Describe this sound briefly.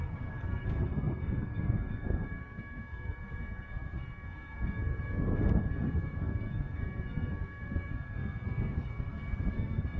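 Metra commuter train passing close by at a grade crossing.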